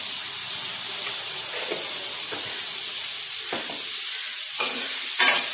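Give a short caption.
Sliced ivy gourd (tindora) sizzling in oil in a metal kadai.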